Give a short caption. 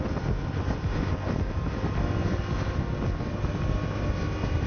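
A 2023 Honda Transalp's parallel-twin engine running steadily while the motorcycle is ridden along the road, with no change in revs.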